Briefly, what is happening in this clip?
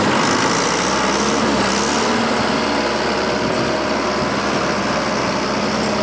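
A motor vehicle's engine running steadily and loudly throughout.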